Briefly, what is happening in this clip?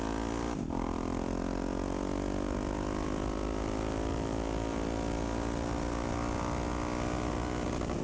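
Yamaha XT 660's single-cylinder engine, fitted with an aftermarket stainless steel exhaust tip, pulling away under acceleration.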